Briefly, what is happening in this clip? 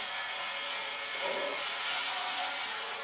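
Electric hair clippers buzzing steadily as they cut through hair on a person's head.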